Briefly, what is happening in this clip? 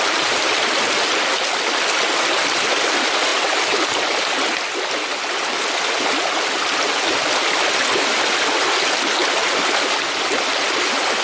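Steady rushing of running water, like a stream: an even, unbroken hiss.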